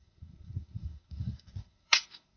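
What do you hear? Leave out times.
Handling sounds of a plastic satellite-dish LNB holder being fitted with small screws and bolts by hand: scattered sharp clicks and little rattles with low dull bumps, in several short bursts separated by quiet gaps.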